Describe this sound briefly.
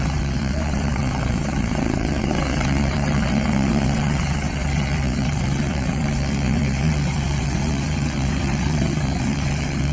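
A small helicopter coming in to land, its rotor and turbine engine running loud and steady with a fast pulsing rotor beat, as it descends and settles onto its skids.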